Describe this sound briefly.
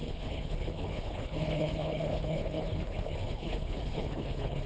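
Normally aspirated four-cylinder engine of a 1986 Porsche 944 driven hard on track, heard from inside the cabin, its revs rising and falling repeatedly. Heavy wind and road rumble run underneath.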